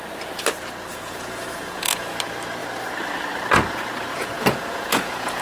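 A few sharp clicks and knocks from handling a car's doors and interior fittings, with one heavier thump a little past halfway, over a steady low hum.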